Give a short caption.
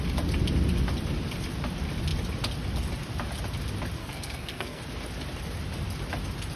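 Heavy rain falling steadily, with scattered close drops ticking.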